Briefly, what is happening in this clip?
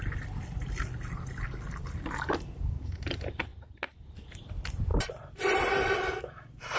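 Water poured from a plastic bottle into a metal cooking pot over a campfire.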